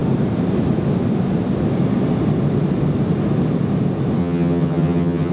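Steady drone inside the cabin of an Embraer ERJ-170 airliner in flight: the noise of its two turbofan engines and the airflow around the fuselage, heard from a seat aft of the wing.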